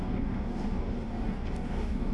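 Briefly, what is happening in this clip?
Steady low hum of a car's cabin with the car running, under soft chewing of a crispy fried chicken sandwich.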